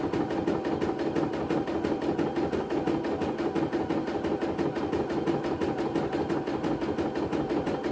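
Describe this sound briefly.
CNY E900 computerized embroidery machine stitching a design: a fast, even clatter of needle strokes.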